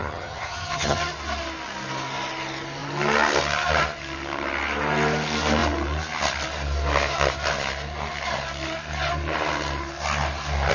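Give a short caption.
Radio-controlled aerobatic helicopter flying a freestyle routine. The rotor chop and whoosh rise and fall in pitch and loudness as the model manoeuvres.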